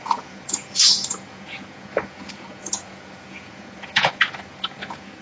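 A few faint, irregular computer keyboard clicks, with a small cluster of them about four seconds in.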